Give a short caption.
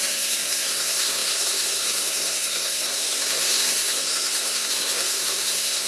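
Large vertical band saw running steadily while a log is fed through its blade and sawn lengthwise.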